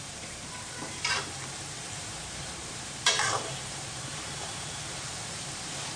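Drops of gram-flour batter (boondi) frying in hot oil in a steel pot, a steady sizzle. A metal ladle knocks against the pot about a second in and again, louder, about three seconds in.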